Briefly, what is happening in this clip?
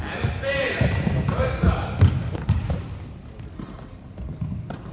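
Volleyballs struck by hand and bouncing on a sports hall floor, a string of short sharp hits through the whole stretch, with young players calling out and chattering. It all echoes in a large hall.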